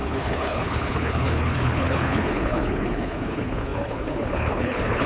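Diesel engine running steadily with a low rumble, with a wash of general noise over it.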